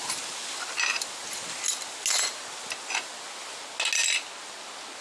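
Metal clinks and clanks of a steel C-clamp and combination wrench being loosened and lifted off a brake caliper, with the old brake pad coming away: a few scattered sharp knocks, the loudest cluster near the end.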